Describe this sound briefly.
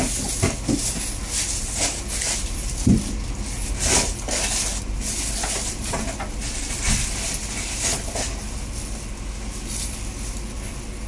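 Knife blade knocking and scraping on a plastic cutting board and steel tray while a roast Peking duck is carved, in irregular knocks over a steady high hiss.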